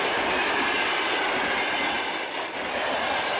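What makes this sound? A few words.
passenger train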